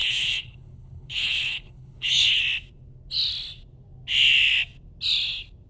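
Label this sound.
fledgling bird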